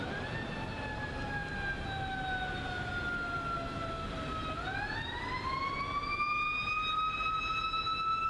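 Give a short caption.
Fire engine siren wailing.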